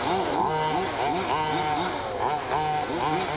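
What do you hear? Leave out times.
Small two-stroke petrol engines of 1/5-scale RC cars running on the track, their pitch swinging up and down over and over as the throttle is worked, with more than one engine heard at once.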